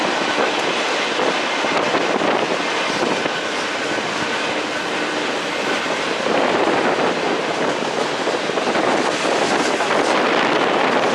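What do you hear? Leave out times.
A diesel-hauled freight train passing.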